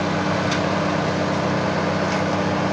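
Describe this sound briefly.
Midiforst 225 forestry mulcher on a Valtra tractor running steadily with a constant hum, shredding grass and brush, the tractor engine under load.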